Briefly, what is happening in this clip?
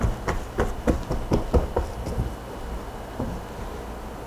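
Wide bristle brush stroking gesso onto a stretched canvas.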